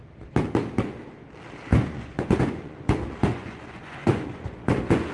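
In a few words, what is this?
fireworks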